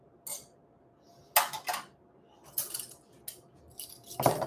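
Fabric and a towel being handled and adjusted by hand: a series of short rustles and light clicks, the fullest one near the end. No sewing machine is running yet.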